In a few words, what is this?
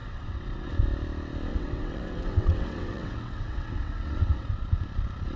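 dirt bike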